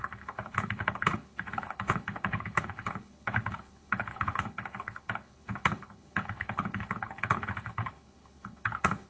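Typing on a Cooler Master SK622 mechanical keyboard with TTC low-profile red linear switches: fast runs of key clacks in bursts, with short pauses between them.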